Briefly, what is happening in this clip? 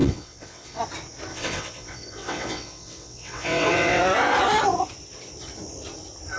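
Backyard hens vocalizing.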